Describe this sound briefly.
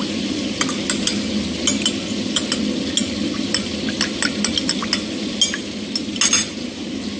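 Metal spoon stirring a vinegar-and-ketchup sauce in a cut-glass bowl, clinking against the glass again and again at an uneven pace.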